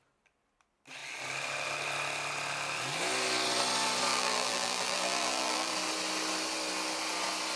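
Festool PSC 420 Carvex 18V brushless cordless jigsaw cutting plywood in auto speed mode, after a few faint handling clicks. It starts about half a second in at a lower speed, then steps up in pitch about two seconds later as the auto mode brings it to full speed in the cut, and runs steadily on.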